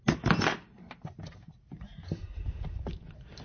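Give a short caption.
Small metal wrenches clinking and scraping on a snowmobile's power valve cable adjusting nuts as they are loosened and turned.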